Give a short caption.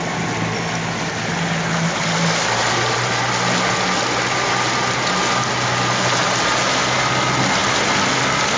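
Yamaha 90 hp outboard motor running a bass boat at speed, a steady engine note under the rush of wind and water over the hull.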